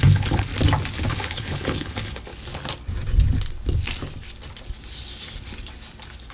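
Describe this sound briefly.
Black charcoal chalk blocks, dusted with glitter, being pressed and crumbled by hand in a bowl: dry crunching and crackling, with a few sharper cracks as pieces snap off.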